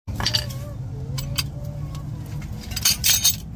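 Metal brake parts clinking and knocking as a brake caliper and its bracket are handled over the rotor, with three loud, sharp clinks about two and a half seconds in, over a low steady hum.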